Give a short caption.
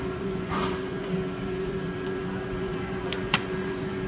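Steady low hum of an indoor room, with a stiff menu being handled.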